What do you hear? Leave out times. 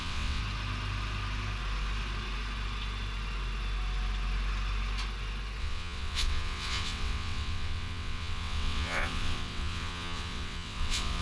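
Tractor engine running steadily with a low drone while towing a trailer loaded with precast concrete panels, heard from the driver's seat. A few short knocks and rattles come through.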